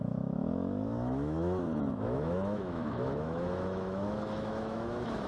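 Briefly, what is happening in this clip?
Honda FourTrax ATV's single-cylinder engine running under way.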